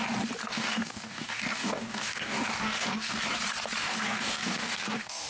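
Live eels being swirled and rubbed by hand in a plastic bucket: a dense, wet squelching and slapping with many sharp clicks, which drops away about five seconds in.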